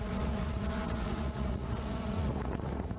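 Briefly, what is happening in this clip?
Camera drone's motors and propellers buzzing steadily from on board, several pitches held level with slight wavering.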